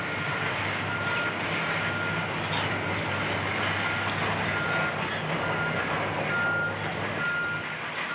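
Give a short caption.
Tracked excavator travelling on its steel crawler tracks, its reversing alarm giving an even, repeating high beep over the engine's running and the clatter of the tracks.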